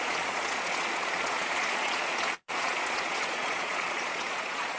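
Audience applauding: a dense, steady clatter of many hands clapping, broken by a momentary drop-out about halfway through.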